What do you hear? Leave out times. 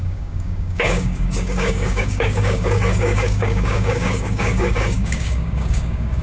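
Stone muller scraped back and forth over a flat grinding stone (sil-batta), grinding a wet spice paste.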